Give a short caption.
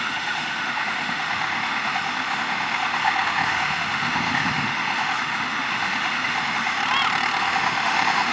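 CLAAS Talos 240 tractor's diesel engine running steadily while it pushes soil with a front dozer blade, growing gradually louder as it comes closer.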